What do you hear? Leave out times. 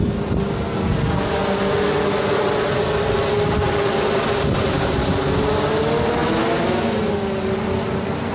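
DJI F550 hexacopter's six motors and propellers giving a steady buzzing hum as it flies overhead.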